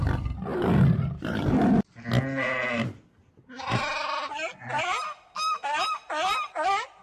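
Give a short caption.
A string of animal calls, one short cry after another with abrupt cuts between them.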